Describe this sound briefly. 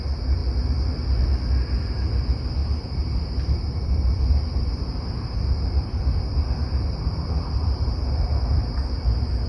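Crickets chirping in a continuous night chorus: a steady high-pitched trill, with a low rumble underneath.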